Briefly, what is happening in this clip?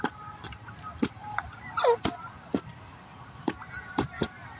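Grey francolin pecking at dry, stony soil: irregular sharp taps of its bill on the ground.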